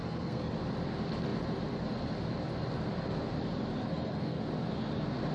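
Steady low engine rumble mixed with the rush of water and wind noise.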